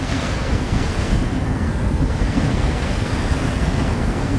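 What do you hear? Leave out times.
Wind buffeting the microphone and waves rushing past a sailing yacht under way at sea.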